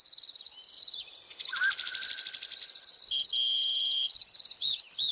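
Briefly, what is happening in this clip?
Insect sounds: a steady high-pitched chirring trill that pulses in a regular rhythm, over fast fine ticking, with a few short chirps scattered through.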